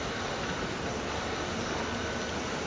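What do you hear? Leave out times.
Steady background noise of a busy street market, an even hiss-like wash with traffic in it.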